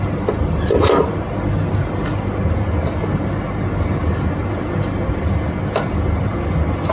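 Steady low hum with a few short clicks and taps, the loudest pair about half a second in. The clicks come as multimeter test probes are put to the sockets of a breakout box.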